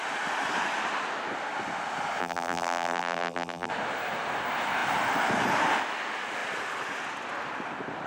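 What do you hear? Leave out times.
Road traffic going by: a string of cars and trucks pass one after another, their tyre and engine noise swelling and fading with each pass.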